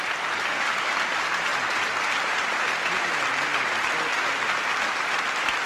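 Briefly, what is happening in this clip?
A large audience applauding steadily in a hall, with scattered voices in the crowd mixed into the clapping.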